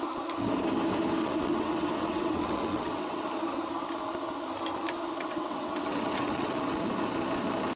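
Amadeal VM32L bench milling machine's belt-driven spindle, powered by a brushless motor, running steadily with a low hum while a four-flute carbide end mill face-mills a mild steel block. The machine sound stops abruptly near the end.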